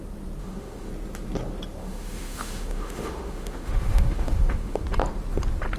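Close-miked chewing of a soft mouthful of strawberry ice cream bar, with many small wet mouth clicks, growing louder and heavier about four seconds in.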